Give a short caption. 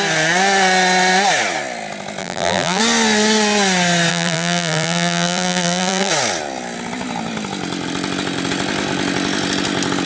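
Two-stroke chainsaw cutting into a birch trunk at full throttle, its pitch sagging and recovering as the chain bites.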